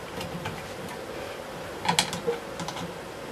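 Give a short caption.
Scattered light clicks and taps of the plastic motor-housing halves of a Hoover Junior vacuum cleaner being handled and fitted together, a few in quick clusters, over a faint steady hum.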